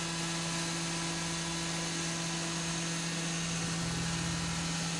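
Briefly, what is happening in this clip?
Fadal 4020 vertical machining center's spindle running at its full 10,000 RPM with a steady whine.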